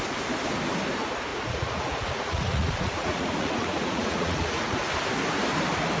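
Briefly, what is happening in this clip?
Surf washing onto a sandy beach.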